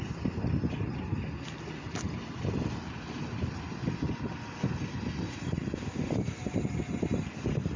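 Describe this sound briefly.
Massey Ferguson 1035 DI tractor's diesel engine running steadily close by.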